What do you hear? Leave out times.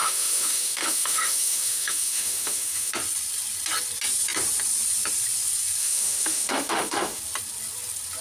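Steel ladle stirring boiled-egg masala in a metal kadai.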